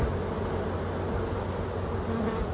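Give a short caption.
Honey bees buzzing steadily around an open hive.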